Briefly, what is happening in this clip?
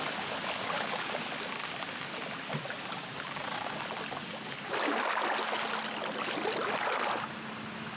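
Small lake waves lapping and washing over shoreline rocks and sand, swelling in louder surges now and then.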